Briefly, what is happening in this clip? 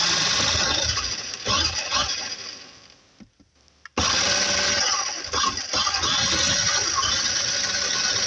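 Small electric motor of a toy LEGO car whirring in four separate runs.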